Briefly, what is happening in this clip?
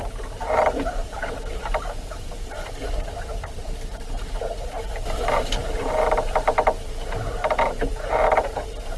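Small fishing boat at sea.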